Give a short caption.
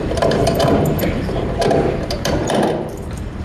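A metal lock on a wooden chest being worked open by hand: irregular clicks, rattles and knocks of the lock mechanism.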